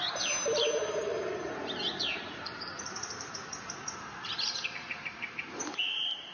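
Birds chirping and singing: many short high chirps, falling whistles and quick trills, with a lower falling tone in the first couple of seconds and a few repeated steady high notes near the end.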